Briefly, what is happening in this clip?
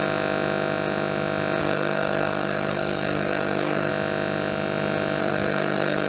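AC TIG welding arc from a Grovers WSME-200 welder, buzzing steadily at the 50 Hz alternating-current setting while fusing 4 mm-wall aluminium with filler rod, at up to 150 amps on the foot pedal.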